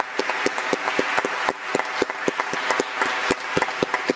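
Audience applauding: many people clapping at once in a dense, continuous patter.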